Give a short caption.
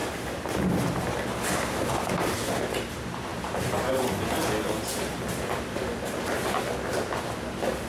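Scattered knocks and thuds of bare feet and bodies on vinyl-covered foam mats during aikido practice.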